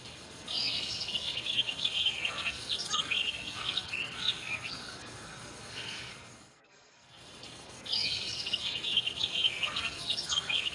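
A bulbul chirping in quick runs of short rising and falling calls, in two bouts with a brief break about halfway, over a steady low hum.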